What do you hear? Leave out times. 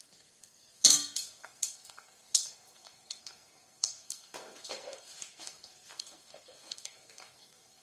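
A boiled and dried pig ear deep-frying in hot oil: a steady sizzle with scattered sharp crackles and pops as the skin fries golden and crisp into pork crackling.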